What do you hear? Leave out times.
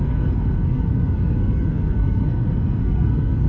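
Boeing 737 cabin noise in flight.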